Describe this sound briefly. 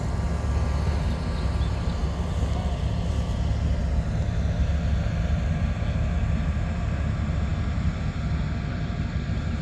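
A 1958 Chevrolet driving slowly past, its engine a steady low rumble that grows a little louder as the car comes close and eases off as it pulls away.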